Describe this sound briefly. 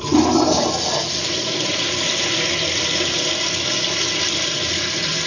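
Commercial flushometer-valve toilet flushing.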